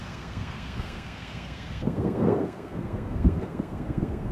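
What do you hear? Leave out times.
Wind buffeting the microphone in uneven gusts.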